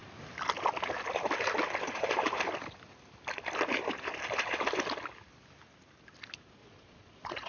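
Muddy puddle water splashing as a hand swishes a mud-caked toy car through it to wash the mud off, in three bouts of splashing with short pauses between.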